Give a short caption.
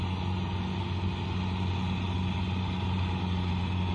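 Kubota tractor's diesel engine running steadily as it tills a flooded, muddy rice paddy, a low, even hum that grows gradually louder as the tractor comes closer.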